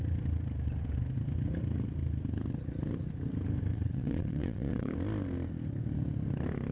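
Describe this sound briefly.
Off-road trail motorcycle engine running under the rider.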